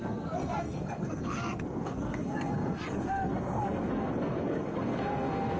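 Wind rumbling steadily on the microphone, with scattered shouts and chatter from spectators over it.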